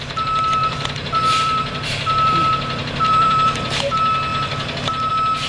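Tow truck's reversing alarm beeping about once a second, one steady high tone, over the low, steady running of the truck's engine as it backs up on the icy street.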